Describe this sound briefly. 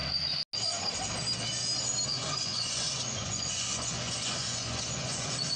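Crawler bulldozer at work: its diesel engine runs steadily under a continuous high-pitched squeal from the steel tracks.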